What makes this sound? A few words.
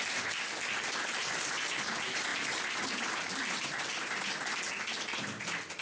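audience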